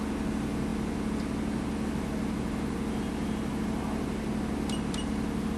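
A steady machine hum with a constant low tone, and two brief clicks about four and a half seconds in.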